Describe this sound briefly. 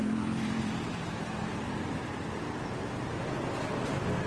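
Road traffic.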